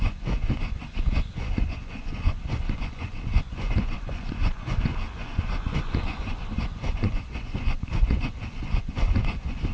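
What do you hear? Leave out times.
Wind buffeting a GoPro camera's microphone, a rough, continually fluctuating low rumble.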